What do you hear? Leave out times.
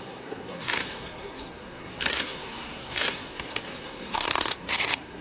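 Camera shutter firing in bursts of continuous shooting.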